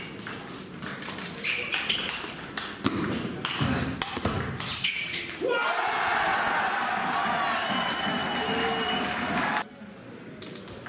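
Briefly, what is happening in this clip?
Table tennis rallies.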